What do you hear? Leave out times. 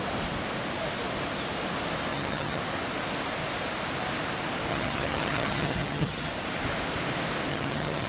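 Breaking ocean surf, a steady wash of waves. Wind buffets the microphone in a few brief low bumps.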